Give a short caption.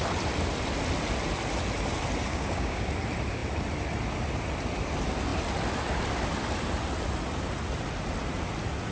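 A creek rushing steadily over rocks, a constant watery roar.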